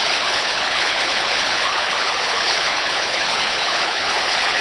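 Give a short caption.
Steady background noise of a crowded shopping mall: a dense, even crowd murmur and hiss with no single clear source, and faint voices in it.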